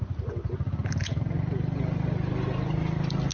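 A macaque biting and chewing food close by, a few sharp crunches about half a second in and again near the end, over a steady low hum.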